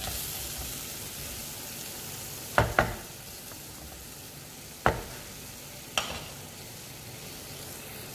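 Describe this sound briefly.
Wooden spatula stirring chunks of kachri (small melon) through a mustard-oil tadka in a kadhai, scraping and clacking against the pan, with a frying sizzle that fades as the pan cools with the gas turned off.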